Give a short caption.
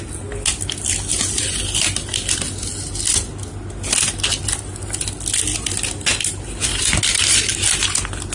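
Clear plastic film and adhesive tape being peeled off a smartphone's screen assembly and crinkled by hand. It gives irregular sharp crackles and clicks.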